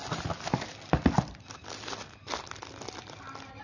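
Plastic wrapping crinkling and rustling as a set-top box is handled in its cardboard box. A few sharper knocks come near the start and about a second in, and the handling grows quieter after two and a half seconds.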